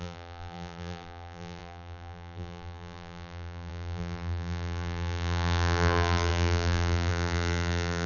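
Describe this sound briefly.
Amtrak passenger trains passing at speed, locomotive and cars rumbling and clattering over the rails.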